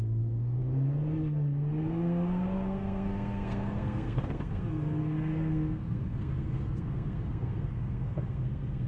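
Seat Leon Cupra's tuned 2.0 TFSI turbocharged four-cylinder, fitted with a full downpipe, pulling hard: its note climbs steadily for about four and a half seconds. The pitch then drops abruptly as it shifts up, and the car settles into a steady cruise with tyre and wind noise. Heard from inside the cabin with a window slightly open.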